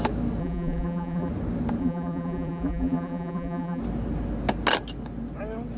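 Steady low rumble and hum of a car heard from inside the cabin, with a couple of sharp clicks about four and a half seconds in.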